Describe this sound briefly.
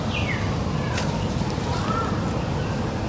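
Background birdsong: a bird gives a few short, falling chirps over a steady low hum of outdoor background noise.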